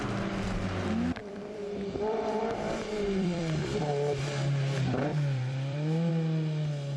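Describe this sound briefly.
Race car engines over a hiss of rain and wet tyres.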